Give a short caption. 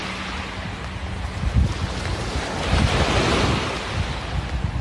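Small waves breaking and washing up the sand.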